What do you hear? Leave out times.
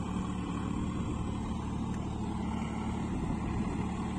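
Sonalika 50 RX Sikandar tractor's diesel engine running steadily as it pulls a Shaktiman rotavator through wet paddy mud.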